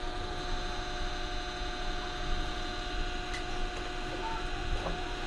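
Steady electrical hum made of several steady tones, with a few short light clicks near the end.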